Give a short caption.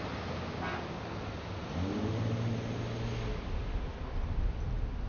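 City street traffic noise that starts suddenly.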